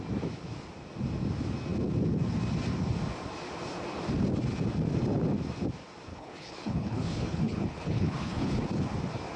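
Airliner jet engine running with a faint steady whine, under heavy wind buffeting the microphone in uneven gusts that briefly drop off about half a second in, near the middle and again a little past halfway.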